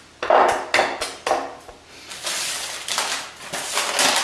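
A few sharp knocks, then a paper bag rustling and crinkling as it is handled and tipped to pour a dry ingredient into a mixing bowl, swelling twice before it fades.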